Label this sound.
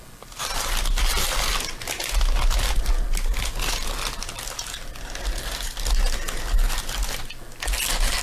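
card pack wrapper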